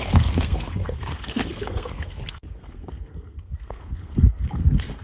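Small waves lapping at the river's edge over a low rumble, with two dull thumps near the end. The higher hiss cuts out suddenly about two and a half seconds in.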